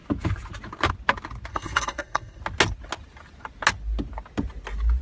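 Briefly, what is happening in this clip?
Scattered sharp clicks and knocks of a hard plastic dashboard trim panel being handled and fitted onto its T-clip posts.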